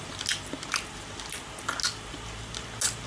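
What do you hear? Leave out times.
Person eating ramen noodles: a few light, sharp clicks of chewing.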